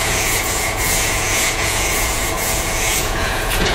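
Black marker pen rubbing across brown paper as a line is drawn, a faint steady scratching.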